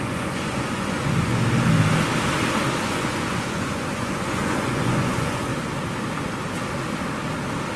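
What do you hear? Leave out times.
Surf breaking and washing on the shore, with wind on the microphone.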